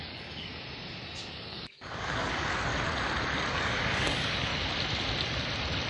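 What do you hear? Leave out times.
Rushing water: a small waterfall running steadily into its pool.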